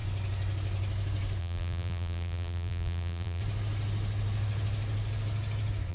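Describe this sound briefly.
The 360 V8 of a 1974 Ford F100 pickup running steadily while driving, heard from inside the cab as a low drone.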